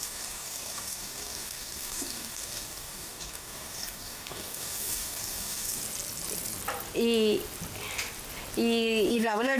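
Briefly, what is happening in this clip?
Raisins sizzling in hot fat in a frying pan.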